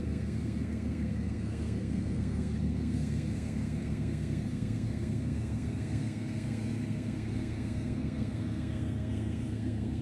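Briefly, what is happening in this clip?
Diesel engines of road-building machinery, a tandem road roller near by, running steadily.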